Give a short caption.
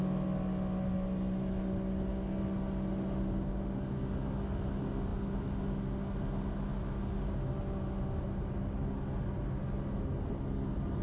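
Jet ski engine running at speed, a steady drone with water rushing past the hull.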